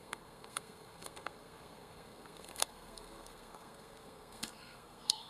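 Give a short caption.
Irregular small clicks and taps from fingers handling wires and plastic connectors on a circuit board.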